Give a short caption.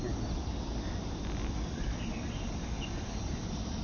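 Steady high-pitched drone of insects.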